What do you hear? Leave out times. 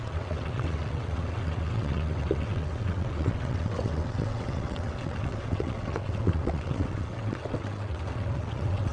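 JCB 3DX backhoe loader's diesel engine running steadily.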